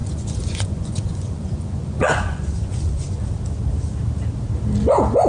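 A dog barking: one bark about two seconds in, then three quick barks near the end.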